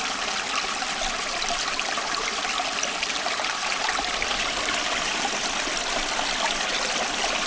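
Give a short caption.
Small stream flowing, a steady, even rush of water running over stones.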